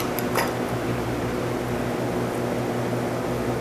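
Electric room fan running steadily with a low hum, with a few faint clicks from hands working hair near the start.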